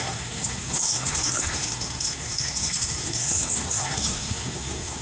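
Street traffic: motorcycle and car engines running past, with a brief louder noise about a second in.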